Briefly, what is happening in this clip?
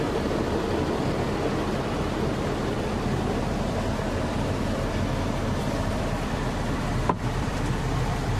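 Cummins ISC six-cylinder diesel engine idling steadily, heard from inside the truck's cab.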